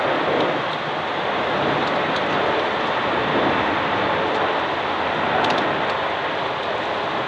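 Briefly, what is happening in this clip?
Jet engines of a Boeing 777-300ER on approach passing overhead, heard from the ground as a steady rushing noise, with a couple of faint clicks.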